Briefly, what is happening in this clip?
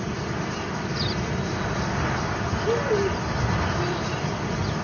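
Steady high-pitched chorus of insects such as crickets.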